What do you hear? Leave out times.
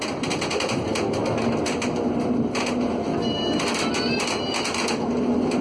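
Alstom Aptis battery-electric bus heard from inside the cabin while driving.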